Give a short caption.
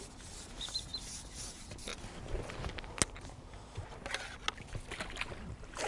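Irregular rubbing and rustling handling noise.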